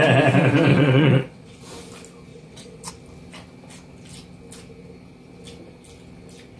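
A man's hearty laughter, a run of quick pulsing ha-ha sounds that stops about a second in. After that it is quiet apart from faint clicks of eating: a fork on a plate and mouth sounds.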